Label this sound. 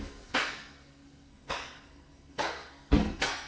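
banging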